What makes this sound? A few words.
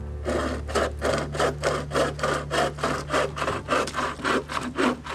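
hand saw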